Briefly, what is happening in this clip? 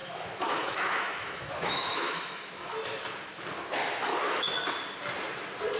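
A squash rally.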